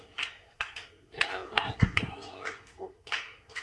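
A small audience applauding with sparse, uneven claps. A couple of short voices call out about halfway through.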